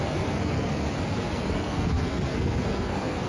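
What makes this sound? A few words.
ocean surf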